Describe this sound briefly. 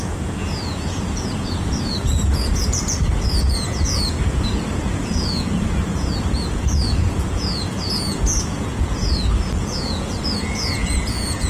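Small birds chirping constantly in quick, short, high notes, with gusts of wind rumbling on the microphone now and then.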